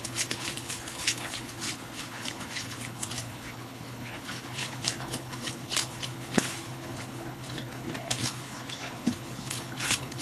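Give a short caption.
Wooden fish scaler scraping the large scales off a parrotfish: rapid, rasping back-and-forth strokes in quick runs, with scales flicking off.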